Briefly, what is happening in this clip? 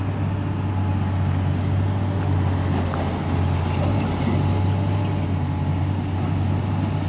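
Tracked hydraulic excavator's diesel engine running steadily with a low hum while it works brick and concrete rubble.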